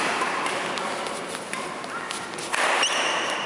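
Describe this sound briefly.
Badminton doubles rally: rackets striking the shuttlecock with sharp pings, and players' shoes thudding and squeaking on the wooden court, repeated throughout, with players' voices between shots.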